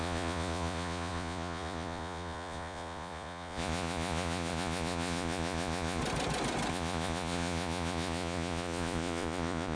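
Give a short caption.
John Deere Model A tractor's two-cylinder engine running with a steady pulsing exhaust beat and a few sharper pops.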